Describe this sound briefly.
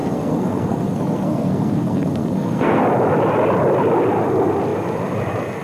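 Carrier jet aircraft at full power during catapult launches from the flight deck. A rough roar starts abruptly several times, each time a new launch begins.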